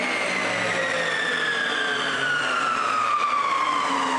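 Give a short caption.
Table saw running and cutting a shallow decorative groove along a pine 2x4, its high whine wavering as the board is fed through.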